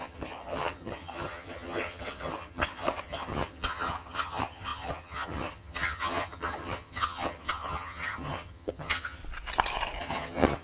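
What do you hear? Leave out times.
Powdery ice being bitten and chewed close to a clip-on microphone: a dense, irregular run of crisp crunches and crackles throughout.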